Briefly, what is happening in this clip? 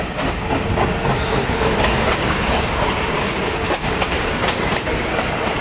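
A diesel multiple-unit passenger train passes close by, its engine running and its wheels clacking over the rail joints.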